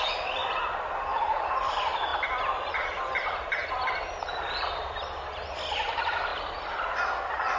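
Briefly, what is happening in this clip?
Many birds calling at once: a dense, continuous chatter of short overlapping calls and chirps.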